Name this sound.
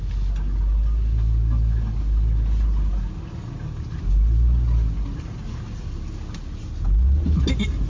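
car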